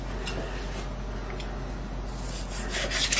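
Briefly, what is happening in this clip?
Carving knife slicing through a roast chicken, with the carving fork and blade scraping and clinking against the plate.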